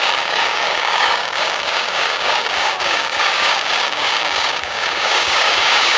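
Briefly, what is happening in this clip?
Ground fireworks: fountains (gerbs) spraying sparks with small comets and stars firing up among them, making a continuous jet-like rushing hiss laced with fast, dense crackling.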